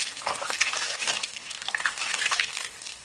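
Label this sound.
water splashing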